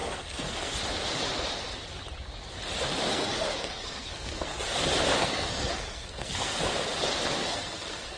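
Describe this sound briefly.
Small lake waves on Saginaw Bay washing onto the beach.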